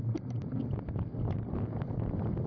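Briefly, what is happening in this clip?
Mountain bike riding over a wet, muddy forest track: steady wind buffeting on the microphone and a low rumble of tyres, with frequent small clicks and knocks as the bike jolts over the rough ground.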